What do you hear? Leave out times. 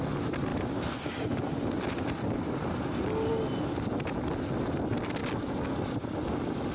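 Wind rushing over the microphone of a moving motorcycle, with the motorcycle's engine running steadily underneath.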